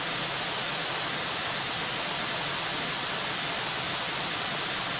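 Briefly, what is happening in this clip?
Steady, unchanging hiss of static from the eagle nest camera's microphone, strongest in the high range, with no calls or other sounds standing out.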